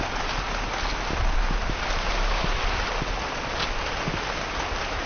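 Heavy rain pouring steadily, with a low rumble on the microphone swelling about one and a half seconds in.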